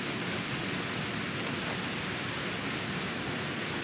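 Steady rushing of river water running over rocks, an even, constant noise.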